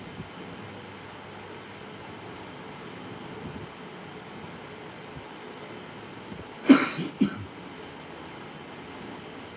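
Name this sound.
cough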